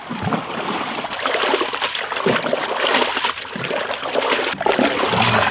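Hands sloshing and splashing water in a large aluminium pot, churning chunks of raw goat meat to wash them, with irregular splashes throughout.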